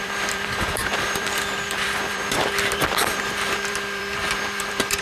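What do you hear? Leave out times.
Hex key working the clamp bolts of a CNC router's spindle mount, giving scattered light metallic clicks and scrapes over a steady machine hum.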